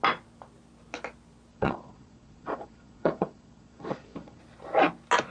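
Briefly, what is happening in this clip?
Close-up eating sounds: irregular wet mouth smacks and clicks from chewing watermelon.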